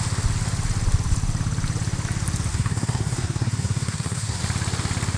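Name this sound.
sea waves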